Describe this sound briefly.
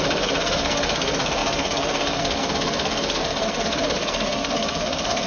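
Diesel engine of a Landini farm tractor running steadily with a knocking clatter.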